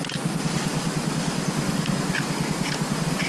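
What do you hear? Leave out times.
Scattered small clicks and taps of a clear plastic tackle box and lures being handled.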